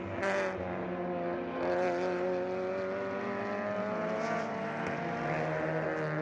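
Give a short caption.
Racing cars' engines at speed on a circuit, several pitches at once rising and falling as the cars accelerate and shift, with a few sharp cracks between.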